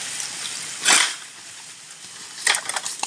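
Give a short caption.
Rustling palm fronds with many irregular sharp snaps and cracks, as a long-poled harvesting sickle hooks and cuts at an oil palm's fronds.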